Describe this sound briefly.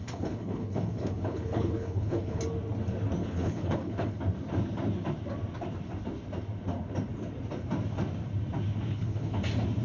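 Running sound inside a Hankyu new 1000 series electric multiple unit with permanent-magnet synchronous motors: a steady rumble of wheels on rail with scattered clicks over rail joints.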